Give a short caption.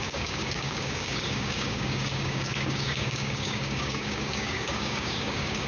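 Steady rain falling, with many small ticks of single drops striking close by.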